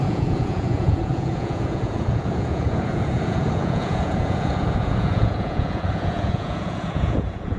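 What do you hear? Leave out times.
Large diesel farm machinery running steadily: a New Holland CR8.90 combine and a John Deere 9470R four-wheel-drive tractor pulling a grain cart.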